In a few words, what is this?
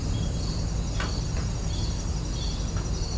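cricket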